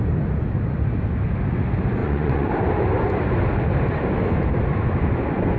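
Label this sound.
background noise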